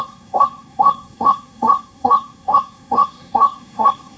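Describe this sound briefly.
White-breasted waterhen call repeated in a steady rhythm.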